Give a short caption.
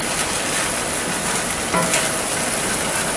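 Char koay teow (flat rice noodles, prawns and chives) sizzling steadily as it is stir-fried in a Lodge cast iron skillet, with a wooden spatula scraping and tossing through the noodles in scattered clicks.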